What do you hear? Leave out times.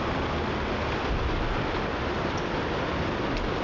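Taxis moving along a wet street: a steady hiss of tyres on wet tarmac, with a low rumble underneath.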